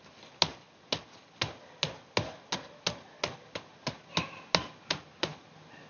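Gloved fingertips pressing a ball of bread dough flat on a work surface, a quick run of faint taps about three a second that stops about a second before the end.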